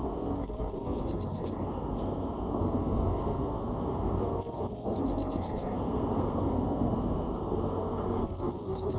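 Blue tit singing three songs about four seconds apart, each two thin, high notes sliding downward followed by a short, quick trill on a lower note.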